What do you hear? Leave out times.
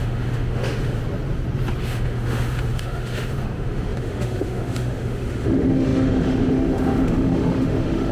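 Supermarket background noise: a steady low rumble and hum, with indistinct voices in the background.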